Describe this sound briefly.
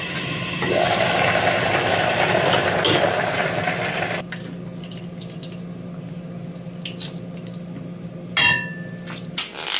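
Noodles lifted from a pot of boiling water on a gas stove, with liquid sloshing and dripping over a steady hum.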